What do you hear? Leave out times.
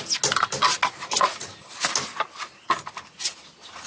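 Irregular metal clinks, knocks and rattles of a Honda Shine motorcycle's front wheel being refitted, with the axle and a spanner worked at the hub and fork, and a few dull thuds as the wheel is handled.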